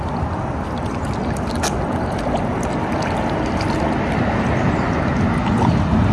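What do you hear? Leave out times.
Pond water gurgling and sloshing as a dense crowd of koi churns at the surface by the bank, over a steady low rumble.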